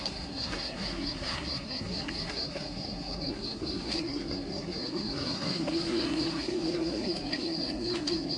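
A steady engine drone, with an even, high-pitched pulsing chirp over it at about four pulses a second.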